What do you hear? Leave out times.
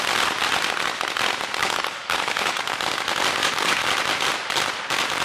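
A large ground firework, most likely a long string of firecrackers, going off in a dense, rapid, unbroken run of cracks and pops.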